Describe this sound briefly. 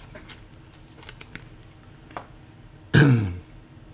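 Trading cards being handled and shuffled on a wooden desk: faint scattered clicks and rustles of card stock.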